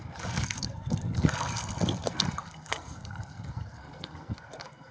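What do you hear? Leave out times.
Shallow water sloshing and splashing as small kupang mussels are sifted by hand in a plastic basket.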